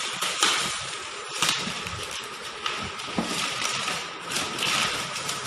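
Newspaper wrapping and a cardboard box being handled and unwrapped: paper rustling and crinkling, with a few sharper crackles.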